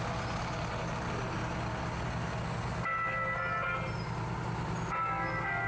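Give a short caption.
Fire engines' motors running as they drive past in a line.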